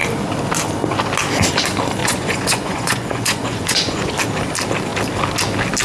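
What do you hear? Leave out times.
Close-up eating sounds: chewing with many small wet clicks.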